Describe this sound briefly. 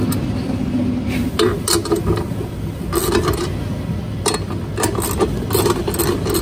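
Ratchet wrench and socket clicking and clinking on metal in irregular, faint taps as the nuts holding a steel mounting plate inside a steel enclosure are loosened.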